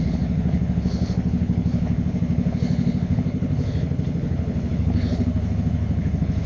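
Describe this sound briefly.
A motor vehicle engine running steadily as a low hum.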